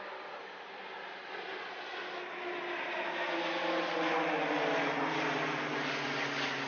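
A formation of KAI KT-1B Wongbee turboprop trainers passing overhead. The drone of their propellers grows louder to a peak about halfway through and falls steadily in pitch as they go by.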